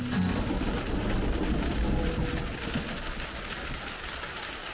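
A roll of thunder rumbling low, loudest about a second or two in and then dying away, with rain falling on a motorhome roof.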